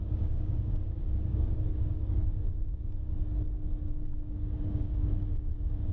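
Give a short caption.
Steady running noise heard from inside a moving electric train: a low rumble of wheels on the track with a constant hum.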